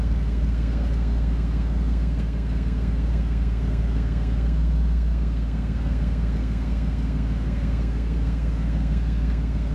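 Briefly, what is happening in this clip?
2003 Mazda6s 3.0-litre V6 with an aftermarket shorty header and high-flow metal-core catalytic converter, idling steadily through its exhaust.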